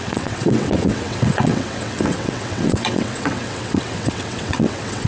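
Steel ladle stirring a thick rice-and-dal mash in a steel pan: irregular scrapes and light knocks of metal on metal, with soft wet squelches from the mixture.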